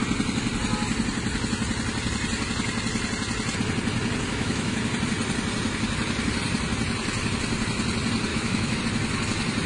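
Excavator diesel engine running steadily close by, with a fast, even throb.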